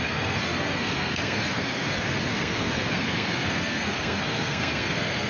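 Steady, even outdoor background hiss with a faint constant high-pitched tone in it, and one small click about a second in.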